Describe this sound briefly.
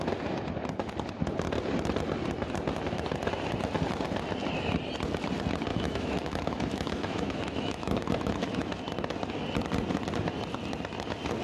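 Many fireworks going off at once in the surrounding neighbourhood: a dense, continuous crackle of bangs and pops with no pauses.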